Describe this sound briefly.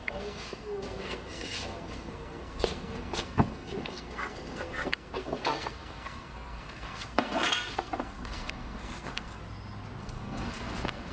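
Electric motor of a Challenge EH3A three-spindle paper drill running with a loud, steady whine.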